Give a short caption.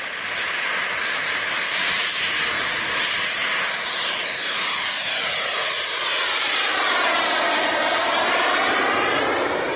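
Miniature turbine engine of a radio-controlled model jet running at high power through fly-bys and a vertical climb. It makes a loud, steady jet hiss whose tone sweeps up and down several times as the plane moves past and away.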